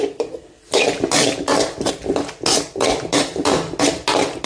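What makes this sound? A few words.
pan stirring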